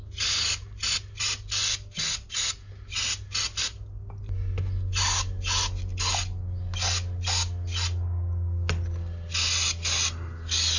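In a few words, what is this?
aerosol spray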